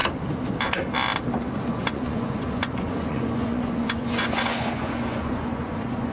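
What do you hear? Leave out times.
Irregular metallic clicks and scrapes of a wrench working the brake line fitting at the rear junction of a 2006 Nissan Xterra, coming in clusters over a steady low hum.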